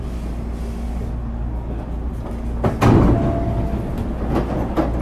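Inside a Hankyu 8300 series commuter train standing at a station, with the air conditioning humming steadily. About three seconds in, the passenger doors slide open with a sudden loud clunk and a rattle, followed by a few lighter knocks.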